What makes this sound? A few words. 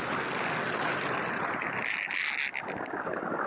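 wind noise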